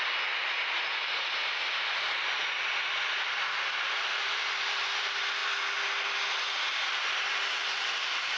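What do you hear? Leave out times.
Airbus A320's twin jet engines running at taxi power as the airliner rolls along the taxiway.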